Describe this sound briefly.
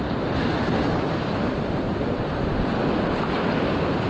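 Rushing whitewater of a river rapid at 1600 cfs, a steady, loud churning of water, with waves splashing close against the bow of a packraft.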